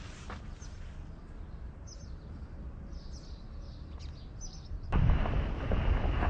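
A couple of footsteps, then faint small birds chirping. About two-thirds through, the sound cuts suddenly to a louder low rumbling noise with footsteps.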